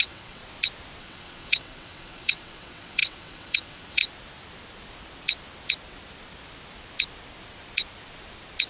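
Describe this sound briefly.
Computer mouse button clicking: about fifteen short, sharp clicks at uneven intervals, some in quick pairs, over near silence.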